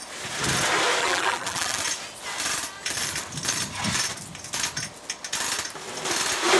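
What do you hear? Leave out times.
Rapid metallic clicking and clattering of hand tools and fittings during work in a car's engine bay, coming in irregular busy bursts.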